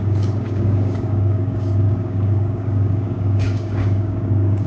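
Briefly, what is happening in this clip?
Steady low hum of processing-room machinery, pulsing slightly, with a few faint clicks over it.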